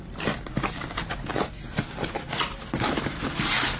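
Small cardboard product box being handled and opened by hand: irregular taps and scrapes of cardboard, then a short rustle of paper and bubble wrap near the end.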